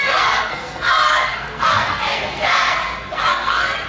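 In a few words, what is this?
cheer chant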